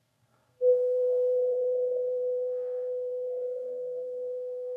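Steady sine-wave test tone from a signal generator, played through the NAD 3020i amplifier's power-amp stage and small bench speakers. It starts suddenly about a second in. The tone is clean and without hiss, which shows that the power-amp stage is sound, with the hiss fault lying in the preamp.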